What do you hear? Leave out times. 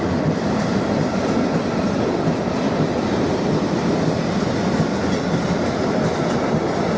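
Freight train of container and swap-body wagons, hauled by an electric locomotive, passing close by at speed: a steady, loud rolling noise of wheels on rails.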